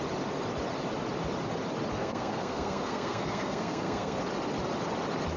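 Water rushing down the small cascades of a waterfall in a steady, even rush, with a low rumble near the end.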